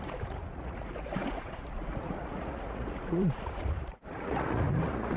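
Sea surf washing against a rocky shore, with wind buffeting the microphone; the sound drops out for an instant about four seconds in.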